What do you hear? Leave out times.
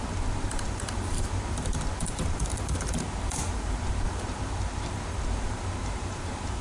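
Computer keyboard typing.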